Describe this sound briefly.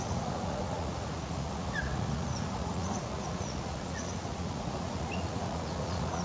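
Steady low wind noise on the microphone with scattered short, high chirps of small birds calling in the background.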